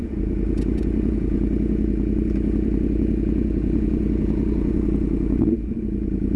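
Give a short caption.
2018 Yamaha R1's crossplane inline-four engine running steadily under light throttle while the bike is ridden in city traffic, heard from on the bike.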